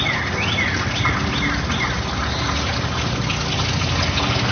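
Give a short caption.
Outdoor background noise, a steady low rumble.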